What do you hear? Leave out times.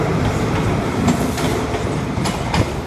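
HST power car (Class 43, MTU 16V4000 diesel) running past.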